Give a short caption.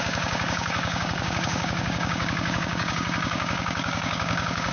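Single-cylinder diesel engine of a Quick Impala two-wheel hand tractor running steadily under load, with a fast, even beat of firing strokes, as the tractor's cage wheels churn through a flooded rice paddy.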